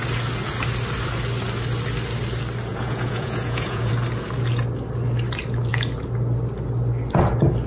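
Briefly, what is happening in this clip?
Water poured from a measuring cup into a hot pan of diced vegetables and tomatoes.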